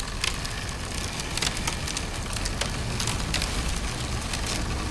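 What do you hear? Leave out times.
Ice and frost on spruce branches crackling and ticking.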